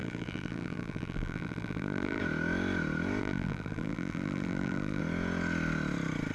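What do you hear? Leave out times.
Dirt bike engine running at low speed, with a few rising-and-falling swells of throttle.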